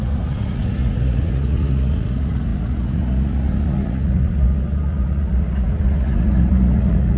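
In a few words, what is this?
car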